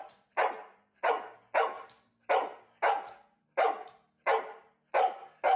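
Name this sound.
dog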